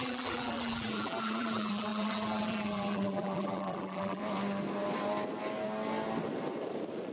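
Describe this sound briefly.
Peugeot 205 N1300 race car's small four-cylinder engine running hard at high revs as the car passes and pulls away uphill.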